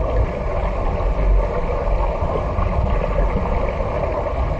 Soundscapes > Nature
Long recording of a waterfall , recorded with a home made hydrophone.